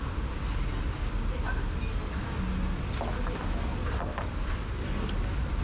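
Steady low rumble of restaurant background noise, with a few short clicks and clinks from about halfway through.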